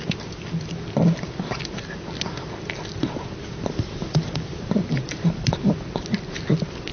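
Dog chewing a duck neck bone treat close to the microphone: irregular crunching and cracking of bone between its teeth, with one louder crunch about half a second in.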